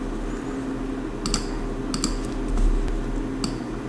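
A few faint computer mouse clicks over near silence: one about one and a half seconds in, a quick cluster a little after two seconds, and one more near the end.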